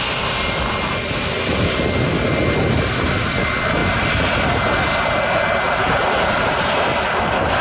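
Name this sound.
jet engine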